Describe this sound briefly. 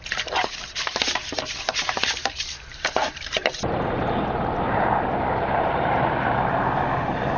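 Pan and utensils knocking and clattering while a camp kitchen is cleared.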